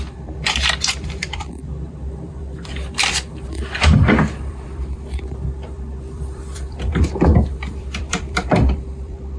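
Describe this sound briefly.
Close handling of paper sachets and small items on a tabletop.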